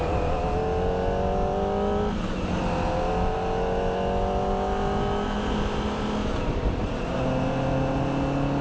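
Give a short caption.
Kawasaki ZX-25R's 250 cc inline-four on its standard exhaust.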